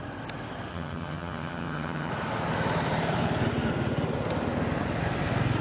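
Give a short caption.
Road traffic going by close to the microphone: a steady rumble and rush of passing motor vehicles. It swells and fades.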